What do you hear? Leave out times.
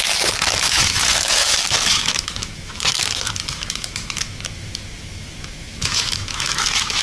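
Thin clear plastic bag crinkling loudly as a battery charger is slid out of it.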